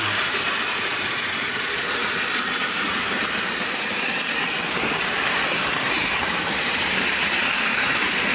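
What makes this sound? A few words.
model train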